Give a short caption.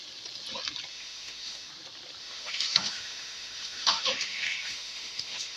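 Bananas frying in oil and sugar in a wok, a steady sizzle.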